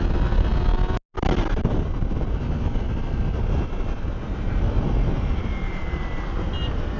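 Kawasaki Ninja motorcycle's engine and exhaust under way, over a dense low rumble, with the engine note falling as the bike engine-brakes. All sound cuts out for a moment just under one and a half seconds in.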